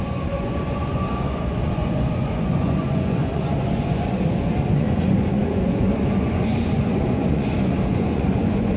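Tobu 20050 series electric train pulling out of an underground station, its traction motors whining gently upward in pitch as it gathers speed. The cars then rumble past, with two sharp wheel clacks over rail joints about six and a half and seven and a half seconds in.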